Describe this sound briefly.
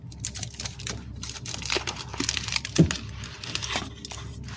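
Foil wrapper of a Dairy Milk Silk Bubbly chocolate bar crinkling and crackling as it is peeled open by hand.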